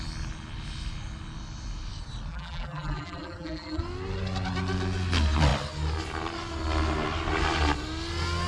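Blade Fusion 550 electric RC helicopter flying fast passes: a steady low rotor buzz under a layered tone that glides up and down in pitch as it sweeps past, loudest about five seconds in.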